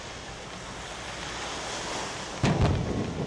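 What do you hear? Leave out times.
Aerial fireworks shells booming.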